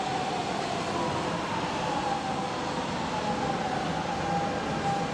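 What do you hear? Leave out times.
Lisbon Metro train pulling into an underground station and braking to a stop, its motors whining in a slowly falling pitch over the steady noise of the wheels.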